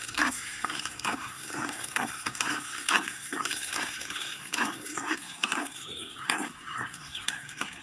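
Raisins frying in hot ghee in a small clay pot: a steady sizzle under the repeated scrape of a small metal slotted spoon stirring them against the clay, about two strokes a second.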